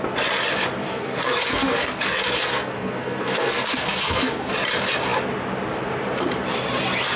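Evinrude 3 hp outboard being pull-started several times, its recoil starter rattling and the motor turning over without firing: no spark is reaching the plug.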